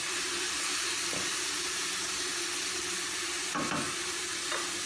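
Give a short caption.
Broccoli, carrots and green bell pepper sizzling in a hot frying pan.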